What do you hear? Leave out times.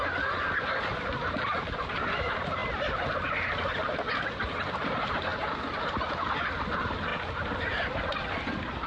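A large flock of gamefowl chickens calling over one another: a dense, continuous chatter of many short calls and squawks.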